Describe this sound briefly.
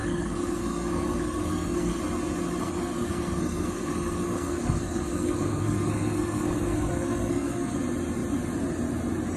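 CNC mill-turn machine running a cut inside its enclosure: steady machine noise.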